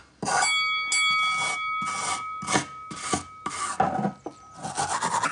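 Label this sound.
wire brush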